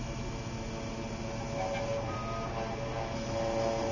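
Rotary engraving machine (New Hermes Vanguard 9000) running a job: the spindle motor and drive motors give a steady whir with a hum as the cutter engraves the plate, and a short higher motor tone sounds a little past the middle.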